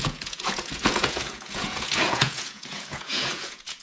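Clear plastic packaging bags crinkling and rustling in irregular bursts as blender parts are pulled out of them and handled.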